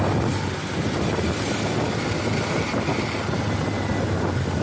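Mitsubishi Canter truck's diesel engine running steadily under load as the loaded truck climbs a steep grade, heard from close behind, with wind noise on the microphone.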